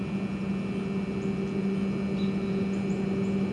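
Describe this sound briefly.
A steady low hum with a fainter overtone above it, and faint short high chirps now and then.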